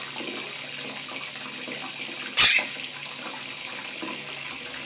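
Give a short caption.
Bathroom sink tap running steadily into a basin of water.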